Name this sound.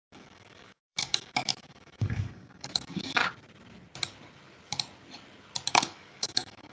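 keyboard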